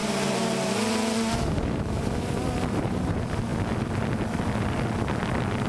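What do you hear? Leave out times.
Motor and propeller noise from the small aircraft carrying the camera, over a heavy rush of wind on the microphone.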